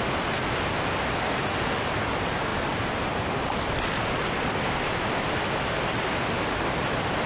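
Steady, even rushing noise outdoors, unbroken and without distinct events.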